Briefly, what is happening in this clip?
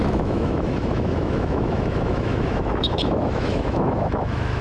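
Honda XRM 125 Fi's single-cylinder four-stroke engine running steadily while the motorcycle rides downhill, under wind rushing over the handlebar-mounted microphone.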